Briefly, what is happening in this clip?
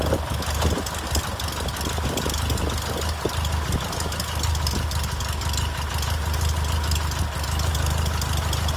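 Aeronca Champ light plane's small flat-four engine idling steadily on the ground, propeller turning.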